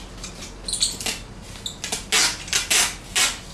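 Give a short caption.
Hands rubbing and pressing packing tape flat on the top of a large cardboard box.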